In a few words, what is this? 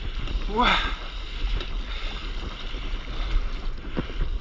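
wave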